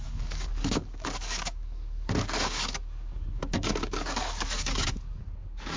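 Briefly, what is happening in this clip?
Snow shovel scraping and digging in snow.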